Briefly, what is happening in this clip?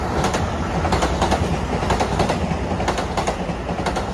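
Long Island Rail Road M7 electric commuter train passing.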